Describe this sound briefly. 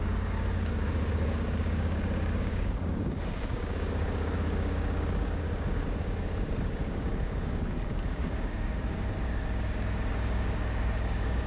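Honda Africa Twin CRF1100L's 1084 cc parallel-twin engine running under way, mixed with steady wind and road noise, as the motorcycle gathers speed. The engine note rises and falls now and then as the automatic DCT gearbox shifts.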